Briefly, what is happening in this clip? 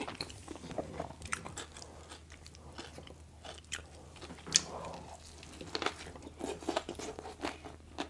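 Close-miked eating: crunching and wet chewing of cheeseburger and hand-fed pieces of diced onion, with many sharp irregular crunches and mouth clicks throughout.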